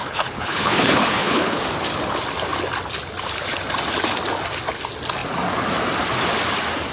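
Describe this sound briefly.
Small waves washing onto a sandy beach from a calm sea.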